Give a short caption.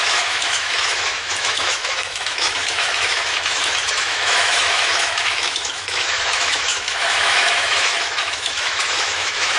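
Automatic 9mm brass case sorter running: a steady metallic rattle and clinking of brass cases being fed through the machine and dropped into its sorting bins.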